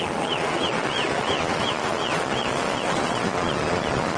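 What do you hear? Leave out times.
Steady rush of water splashing in a water-park pool and off a water slide, slowly growing louder.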